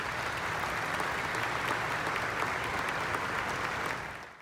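Audience applauding: a steady mass of hand claps that fades quickly and cuts off about four and a half seconds in.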